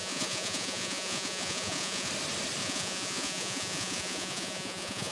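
A cascading waterfall's steady rush of water pouring down rock ledges, constant and even throughout.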